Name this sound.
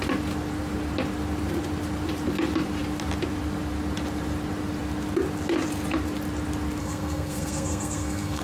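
spoon and pot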